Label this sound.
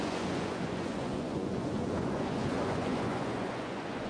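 sea waves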